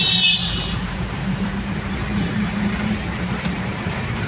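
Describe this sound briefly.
Steady engine drone and road noise heard from inside a moving car, with vehicle horns honking.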